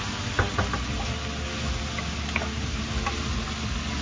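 Food sizzling in a hot pan as it is stir-fried: a steady frying hiss with a handful of sharp clicks of a utensil against the pan.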